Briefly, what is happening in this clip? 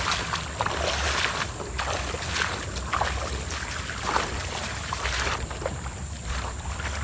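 Boots tramping through tall, wet marsh grass and shallow water, with grass swishing and irregular squelching, sloshing steps.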